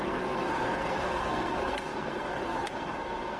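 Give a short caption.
Ludmilla-type diesel locomotive engine running with a loud, steady drone and a few faint clicks.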